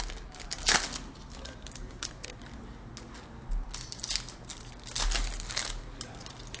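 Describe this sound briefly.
Shiny foil trading-card pack wrappers being torn open and crinkled by hand, in irregular short bursts.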